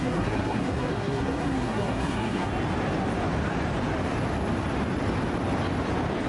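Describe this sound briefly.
Steady, loud city traffic noise.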